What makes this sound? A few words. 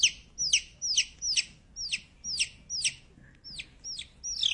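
chick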